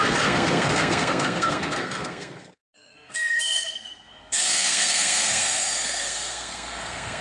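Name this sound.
steam train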